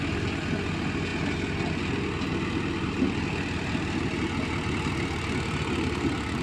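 A Mahindra Arjun diesel tractor running steadily under load, driving a Dasmesh thresher through its PTO shaft as soybean plants are fed in. The tractor engine and the thresher's drum and fan blend into one loud, steady din.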